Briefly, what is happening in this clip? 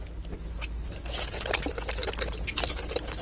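Close-miked eating of spicy stir-fried noodles and fried chicken: wet chewing, slurping and mouth smacks, with many sharp clicks throughout.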